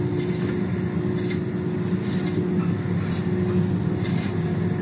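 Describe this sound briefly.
Gloved hand rubbing over the new steel piston of a grab's hydraulic cylinder.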